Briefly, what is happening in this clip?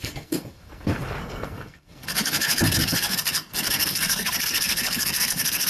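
A small end mill spinning in a metal lathe, cutting a slot in a steel air-rifle tube.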